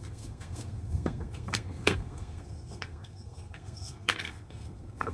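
Light metallic clicks and taps as the bottom hook hinge of a vintage Salter milk scale is worked free from its steel case with a screwdriver. A short scrape comes near the end.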